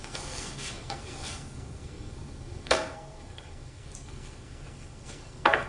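Metal cooking tray being drawn out of the glass tube of a Rand Solar tube cooker: faint scraping, a single ringing clink about two and a half seconds in, then a clatter of the tray and its foil pans being set down near the end.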